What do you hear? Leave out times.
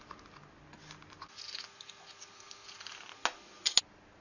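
A metal putty knife scraping and tapping on a board as sawdust is worked into white wood glue to make a filler paste, in quick short strokes.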